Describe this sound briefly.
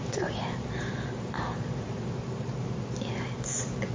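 A woman whispering, talking on and off, over a steady low hum.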